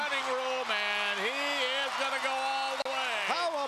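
A male play-by-play announcer shouting excitedly over a long punt return, his words drawn out and held at a raised pitch.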